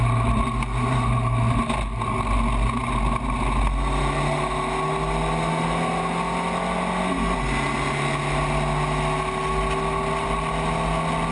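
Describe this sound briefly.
Spec Racer Ford race car engine at racing speed, heard from the open cockpit with wind and road noise. The engine note holds steady for long stretches and dips and climbs in pitch several times with lifts, throttle and gear changes.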